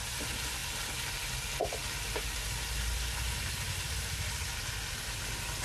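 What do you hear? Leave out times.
Food sizzling steadily in a lidded frying pan on the stove, with a few sharp knocks and clinks of a spoon and containers against the counter and plastic bowls.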